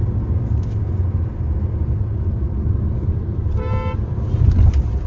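Inside-cabin drone of a 2024 Hyundai Creta's 1.5-litre naturally aspirated petrol engine and road noise while driving, which a passenger finds diesel-like for a petrol engine. A vehicle horn toots once, briefly, about four seconds in.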